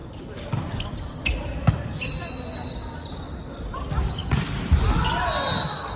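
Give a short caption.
Volleyball rally in a large, echoing gym: the ball struck again and again in sharp hits.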